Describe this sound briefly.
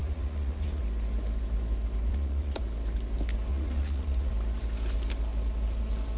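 A vehicle engine idling, a steady low hum, with a few faint clicks over it.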